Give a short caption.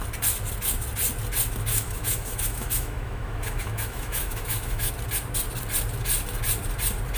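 Taro root being shredded on a hand grater.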